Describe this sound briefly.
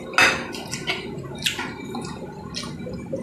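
Metal fork and spoon clinking and scraping against a ceramic plate of ramen noodles.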